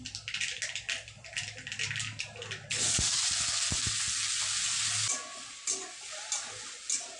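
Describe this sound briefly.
Dried red chilli and spices crackling and spitting in hot oil in a wok.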